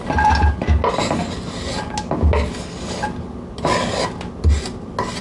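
Wooden spatula scraping chopped celery and onion off a wooden cutting board into a Dutch oven: a run of short rasping scrapes with a few sharp knocks among them.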